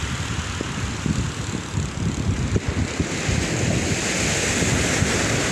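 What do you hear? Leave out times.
Wind buffeting the microphone in gusts, over the steady hiss of surf on the beach.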